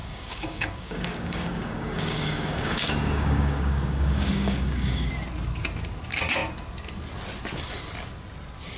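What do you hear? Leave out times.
Small metal clicks and clinks as a steel nut is run down a threaded rod clamped in a vise and a wrench is handled.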